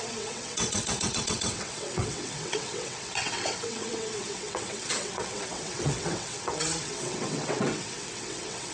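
Beef sizzling in a large pan as it is stirred with a wooden spoon, with scattered knocks of the spoon against the pan. A little under a second in, a quick run of about eight sharp metal clicks as a metal spoon is tapped against the pan or sauce jar.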